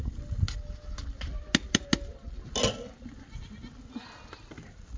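Livestock bleating: one wavering bleat about three seconds in and a fainter one about a second later, after about five sharp clicks or knocks in the first two and a half seconds.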